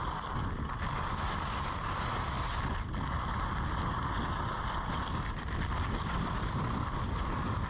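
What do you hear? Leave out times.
Steady rush of wind on an action camera's microphone while skiing at speed down a groomed piste, mixed with the hiss and scrape of skis carving on packed snow.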